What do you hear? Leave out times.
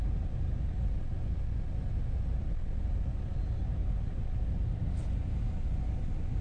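Steady low road and engine rumble heard inside the cabin of a vehicle driving along a wet highway.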